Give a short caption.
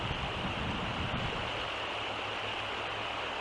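Steady outdoor background hiss.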